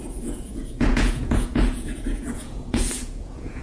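Chalk writing on a chalkboard: a few short scratching strokes, most of them between about one and three seconds in.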